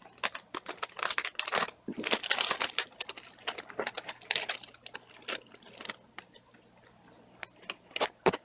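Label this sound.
plastic bag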